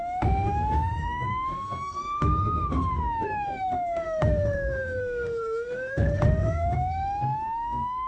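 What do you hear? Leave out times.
A siren wailing slowly up and down.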